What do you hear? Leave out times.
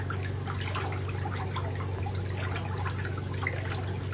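Pedicure foot bath running: a steady low hum with faint water sounds that holds evenly throughout.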